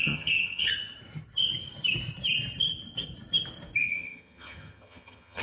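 Toggle bolt turned by hand through a wooden mounting board, squeaking with each twist: a string of short high squeaks, two or three a second, that stops about four seconds in.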